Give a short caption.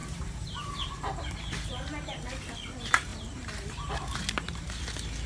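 A knife cutting water snake on a round wooden chopping board, with a few sharp knocks.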